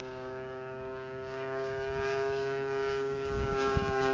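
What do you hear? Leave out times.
DLE 30cc single-cylinder two-stroke petrol engine of a radio-controlled Focke-Wulf Fw 190A model in flight.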